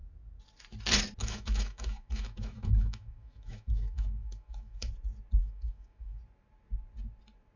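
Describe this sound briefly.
Wooden popsicle sticks clicking and clattering as they are picked up from a loose pile and set down on a hard table.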